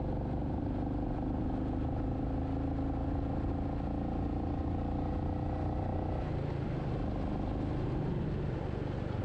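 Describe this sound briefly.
Royal Enfield Meteor 350's single-cylinder engine and exhaust running steadily at a road cruise.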